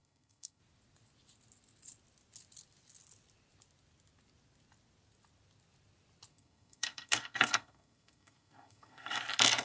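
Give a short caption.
Silver charms on a Pandora bracelet clicking and jingling against each other and the chain as it is handled.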